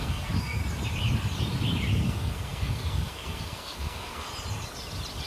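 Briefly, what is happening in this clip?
Several songbirds chirping and trilling.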